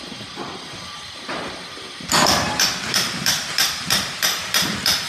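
Hammer blows struck at a steady rapid pace, about three a second, each with a sharp ringing edge. They start a little over one and a half seconds in, after a stretch of faint background.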